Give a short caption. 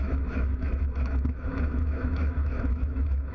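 Mountain bike riding with the camera's microphone by the rear wheel, giving a steady low rumble of tyre and air.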